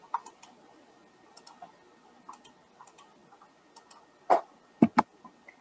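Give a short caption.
Computer mouse clicking while a slideshow is being worked: faint scattered ticks.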